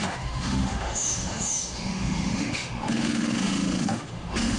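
Juki industrial sewing machine stitching a collar seam in several short runs of about a second each, stopping and starting as the fabric is guided.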